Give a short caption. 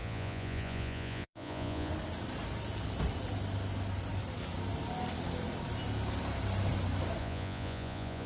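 Street ambience.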